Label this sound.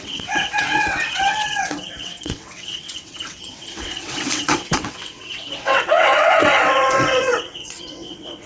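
chicken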